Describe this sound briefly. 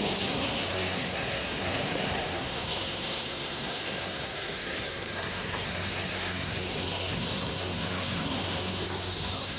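A vehicle's engine running steadily as it drives through floodwater on a road, under a continuous hiss of water spraying and sloshing from the tyres.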